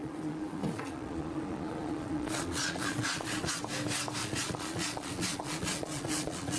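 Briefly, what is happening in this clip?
Latex balloon being stretched by hand with a few scattered rubbery snaps.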